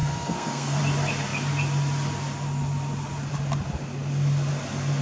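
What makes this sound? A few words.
ambient hum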